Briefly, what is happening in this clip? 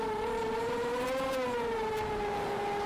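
Brushless motors and propellers of an Armattan F1-4B racing quadcopter on Cobra 2204 2300KV motors, recorded on board.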